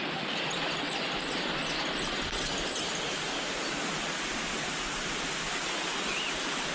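Steady outdoor background hiss with no distinct source, and a faint tick about two and a half seconds in.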